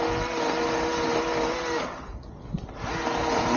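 Electric Husqvarna chainsaw motor running with a steady whine while cutting brush. It stops about one and a half seconds in and starts again a second later.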